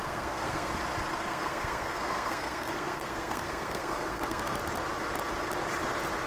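Railway level crossing warning bell ringing steadily while the crossing is active, over a low rumble that builds as a train approaches.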